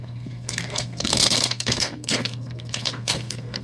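Wrapper being torn and peeled off a giant plastic toy egg, crinkling and ripping in quick bursts. The tearing starts under a second in and is loudest around one and a half seconds in, then continues in shorter crackles.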